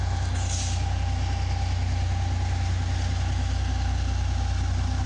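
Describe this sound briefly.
EMD GR12 diesel-electric locomotive running under load as it hauls a container freight train past.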